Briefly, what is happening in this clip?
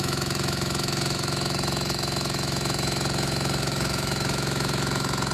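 Bosch GSH 11 E corded electric demolition hammer running continuously, its chisel pounding into a concrete slab with a rapid, steady hammering.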